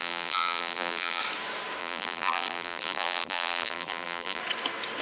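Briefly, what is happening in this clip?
Eating udon from a stainless steel bowl: a series of short slurps of noodles and broth, with light clicks of metal chopsticks and bowl.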